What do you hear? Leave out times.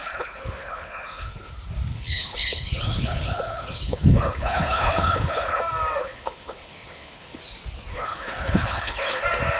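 Aseel rooster crowing several times, with clucking between the crows.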